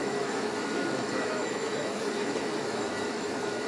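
Steady mechanical whirring of an open cable lift's hoist as the basket is lowered down the shaft, with a thin constant whine over the hum.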